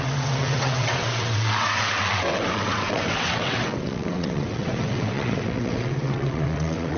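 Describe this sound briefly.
Rally car engines revving up and down through gear changes.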